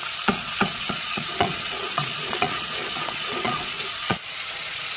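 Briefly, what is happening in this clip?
Ground meat and onions sizzling in a frying pan.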